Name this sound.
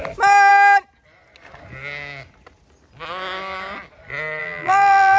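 sheep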